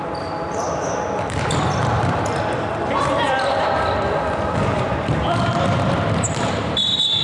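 Girls' basketball game in a reverberant sports hall: voices calling out over the ball bouncing and brief high squeaks of shoes on the hardwood court. Near the end a referee's whistle sounds for about a second.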